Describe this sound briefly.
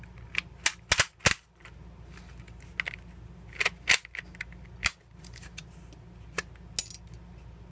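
5.56×45 rifle cartridges being pushed off stripper clips through a stripper-clip guide into a polymer AR-15/M4 magazine: clusters of sharp metallic clicks and snaps as the rounds go down, with short pauses between clusters.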